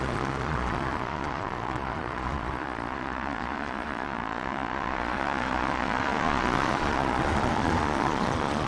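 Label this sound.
traffic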